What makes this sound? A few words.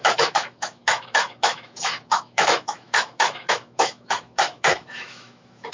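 potato mashing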